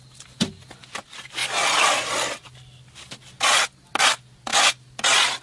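A shovel scraping packed mud out of the rubber tracks of a John Deere 325G compact track loader: one long scrape about one and a half seconds in, then four shorter strokes in quick succession.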